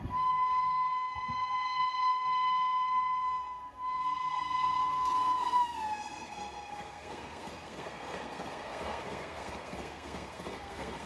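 Horn of an Indian Railways WAP-7 electric locomotive sounding in two long blasts as an express train passes at about 130 km/h. The second blast drops in pitch as the locomotive goes by, then the passenger coaches follow with a steady rush and fast, even wheel clatter.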